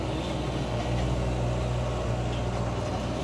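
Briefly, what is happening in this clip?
Vermeer tracked mini skid steer's engine running steadily while the machine moves logs with its grapple and drives across the yard. A few light clicks or knocks come through over the engine.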